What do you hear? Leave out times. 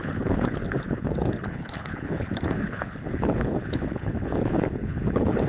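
Mountain bike rattling and clattering over a rough, rocky trail.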